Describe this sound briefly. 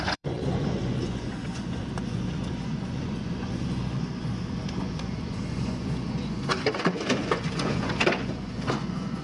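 Mahindra EarthMaster SX Smart backhoe loader's diesel engine running steadily under load while the bucket scrapes and crunches through wet mud and stones.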